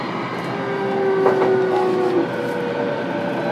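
Running sound heard inside a JR East E233-7000 series motor car: a steady whine from the Mitsubishi IGBT VVVF inverter and traction motors, with several tones at once over the rumble of wheels on rail. One of the tones cuts off abruptly about two seconds in.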